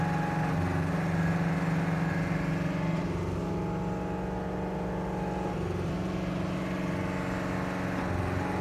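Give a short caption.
Trailer-mounted concrete pump's engine running steadily.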